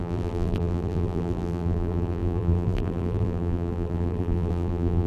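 Interior cabin noise of a Jaguar XJ Super V8 (X350) on the move: a steady low rumble of road and engine, with two faint clicks about one and three seconds in.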